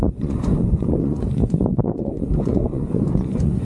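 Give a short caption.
Wind buffeting the camera microphone as a mountain bike rolls fast down a dirt trail, with tyre noise and frequent short rattles and knocks from the bike over the bumps.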